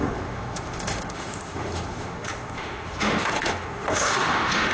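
Metal parts clinking and knocking as technicians handle and fit a turbo assembly under a lifted car, over a steady low shop hum. There is a small cluster of clicks about three and a half seconds in and a sharper knock about four seconds in.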